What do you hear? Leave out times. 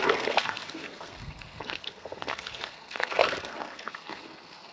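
Kayak paddle strokes.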